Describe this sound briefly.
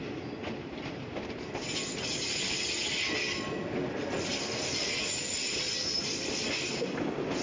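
A JR West 115-series electric train approaching and passing close, getting steadily louder, its wheels knocking over rail joints.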